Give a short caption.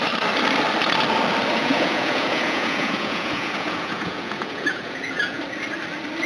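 Miniature 5-inch gauge ride-on train running on the track.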